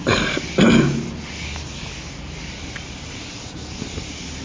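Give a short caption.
Handheld whiteboard duster rubbing across a whiteboard, wiping off marker writing in repeated strokes.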